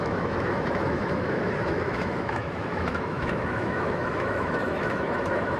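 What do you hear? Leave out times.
Small park ride train running along its track, heard from an open passenger car: a steady rumble of wheels on the rails with faint clicks.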